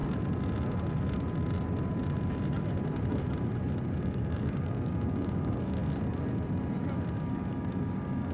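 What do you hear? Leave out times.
Steady cabin noise of an Airbus A320 in flight on descent: a low, even rush of engines and airflow, with faint steady whining tones from the engines.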